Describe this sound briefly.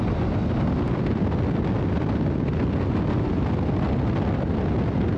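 Harley-Davidson motorcycle engine pulling away.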